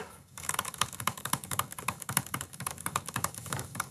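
Typing on a MacBook laptop keyboard: a quick, irregular run of key clicks that starts about half a second in.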